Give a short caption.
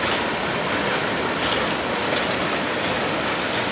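Steady rolling noise of a freight train of tank cars passing, steel wheels running on the rails, with a few faint clicks.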